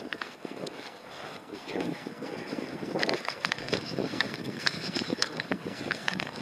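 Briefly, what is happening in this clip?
Rustling and crackling of a leafy branch and camera handling close to the microphone.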